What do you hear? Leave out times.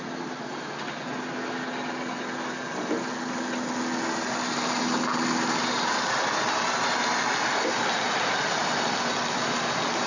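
Tri-ang and Lima model railway trains running on the track: motor hum and wheel rumble, with a few sharp clicks.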